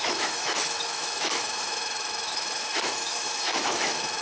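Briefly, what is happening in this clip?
Wheels of Meitetsu 2200 series railcars, towed unpowered on a delivery run, clacking over rail joints as they roll slowly past. The clacks come singly and in quick pairs, irregularly spaced, over a steady rolling noise with a constant high tone underneath.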